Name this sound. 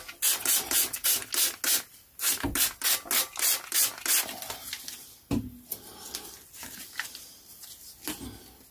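scrubbing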